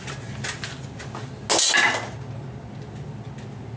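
Light metallic clicks and one loud metal clank with a brief ring about two seconds in, from steel transmission parts being handled on a workbench.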